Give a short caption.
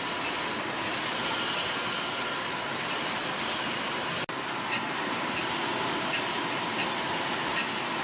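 Stationary steam engines running in an engine hall: a steady, loud mechanical noise of moving machinery, changing at three cuts between engines.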